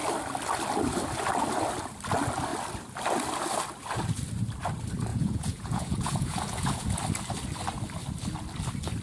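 Feet wading and splashing through shallow, knee-deep floodwater, then softer splashy steps through wet, waterlogged grass. A steady low rumble comes in about three and a half seconds in.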